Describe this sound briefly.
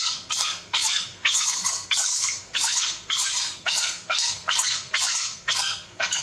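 Newborn macaque crying.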